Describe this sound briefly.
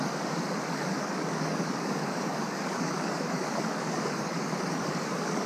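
Small mountain creek rushing over rocks and boulders: a steady rush of white water.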